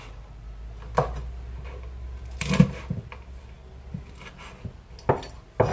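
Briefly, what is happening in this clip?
Chef's knife chopping cooked chicken on a wooden cutting board: irregular knocks of the blade against the board.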